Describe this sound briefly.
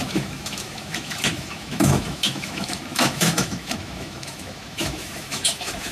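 Scattered clicks and knocks of hardware being handled by hand at a gear-shift cable fitting inside a locker.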